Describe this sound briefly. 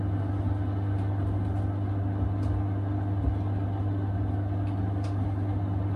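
Miele W4449 front-loading washing machine running its wash, the drum tumbling the load through water with a steady motor hum.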